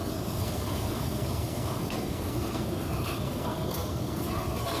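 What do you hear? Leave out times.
Bean sprouts sizzling on a steel teppanyaki griddle while metal spatulas stir and toss them, with scattered clicks and scrapes of the spatulas against the hot plate.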